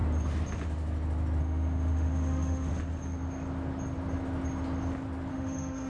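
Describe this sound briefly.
Interior sound of an Alexander Dennis Enviro400 double-decker bus on the E40D chassis under way.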